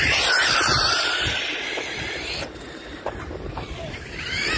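1:10 electric RC buggies driving past on sand: a high motor whine passes close at the start, its pitch dropping as the car pulls away and fades over the next couple of seconds, with a hiss of tyres and spraying sand. Near the end another buggy's whine comes in, rising in level.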